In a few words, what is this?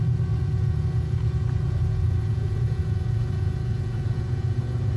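boat engine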